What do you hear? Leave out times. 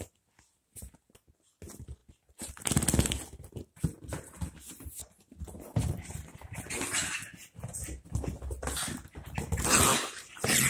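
Two dachshund puppies play-wrestling on a leather couch.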